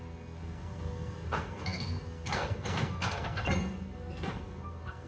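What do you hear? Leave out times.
A Caterpillar 320 Next Gen excavator's diesel engine runs steadily while a run of loud metallic clanks and knocks comes from its steel tracks moving over the trailer deck and ramps as it is unloaded.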